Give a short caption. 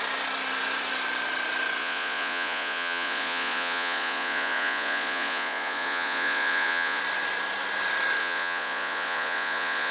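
Handheld electric rotary polisher running with a foam pad pressed on a yellowed plastic headlight lens, buffing off the oxidized top layer. A steady high whine over a lower motor hum, swelling slightly in level now and then.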